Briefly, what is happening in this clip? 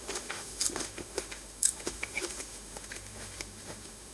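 Close-up chewing of a mouthful of fresh cucumber and tomato salad: crisp crunching and wet mouth clicks, coming irregularly.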